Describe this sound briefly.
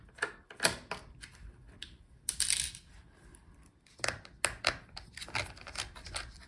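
Irregular small clicks and taps of a small screwdriver working the M2x4 screws out around the battery of an Alienware x17 R1 laptop, with light handling knocks of the chassis parts.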